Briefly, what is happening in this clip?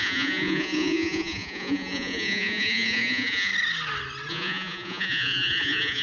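Infiniti G35 coupe's V6 revving up and down as the car spins donuts, with the rear tires squealing continuously and breaking loose through its open differential.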